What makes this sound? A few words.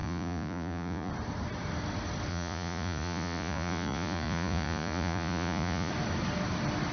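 traffic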